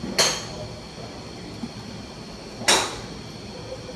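Two sharp golf club strikes on balls from neighbouring bays of a driving range, about two and a half seconds apart, each with a short ringing tail, over a steady thin high tone.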